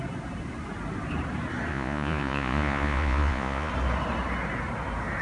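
Passing road traffic: the rumble and tyre noise of a vehicle swelling to a peak about three seconds in, then fading.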